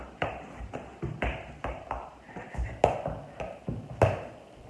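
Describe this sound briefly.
Soccer ball being juggled.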